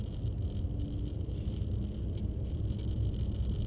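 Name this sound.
car engine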